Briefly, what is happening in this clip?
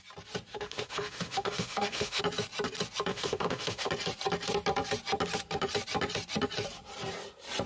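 A hand tool rasping or scraping on wood with rapid, continuous strokes.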